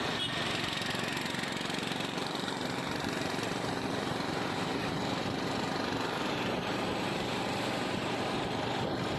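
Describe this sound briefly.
Steady engine and road or traffic noise.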